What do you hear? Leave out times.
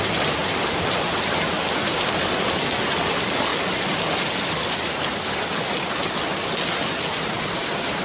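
Steady rain falling: an even hiss with faint scattered ticks of drops.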